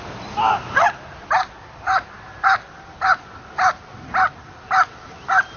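Dog barking steadily at the helper after letting go of the bite sleeve, the guarding phase of IPO protection work. The barks start about a second in and come evenly, a little under two a second.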